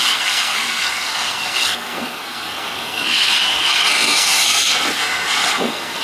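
Steam hissing from the open cylinder drain cocks of Double Fairlie 0-4-4-0T steam locomotive No.10 'Merddin Emrys' as it starts away. The hiss swells about halfway through, and the first faint exhaust beats come in near the end.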